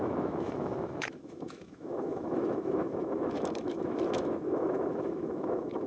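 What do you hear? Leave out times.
Wind blowing across the microphone in gusts.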